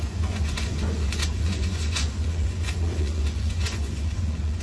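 A steady low hum, with a few scattered sharp clicks or taps over it.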